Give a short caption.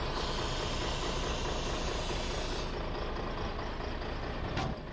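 Mercedes-Benz SK 3234's V6 diesel engine idling steadily.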